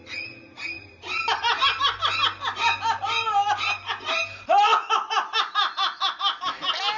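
A woman laughing hard and without a break, in quick high-pitched peals that start about a second in.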